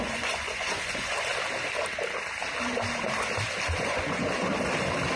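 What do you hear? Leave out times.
A dog splashing through a shallow stream over the sound of flowing water.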